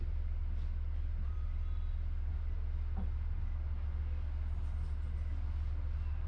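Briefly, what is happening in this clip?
Bus under way, heard from on board: a steady low rumble of engine and road noise.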